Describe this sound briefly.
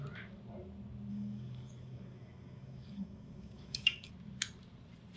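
A nervoscope being run along the upper spine on bare skin: scattered sharp clicks and small handling sounds from the instrument, about a dozen spread irregularly.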